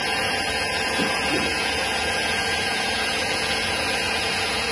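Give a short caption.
Steady machine hum with several constant tones from a powered-up Doosan Puma 2500 XLY CNC lathe standing idle, its spindle not turning.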